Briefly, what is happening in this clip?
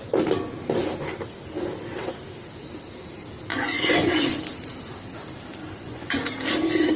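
Metal spatula scraping and clinking against a flat tawa griddle as a roti is pressed and turned, in irregular strokes with quiet gaps between them.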